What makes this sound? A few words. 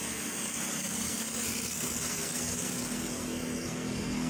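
engine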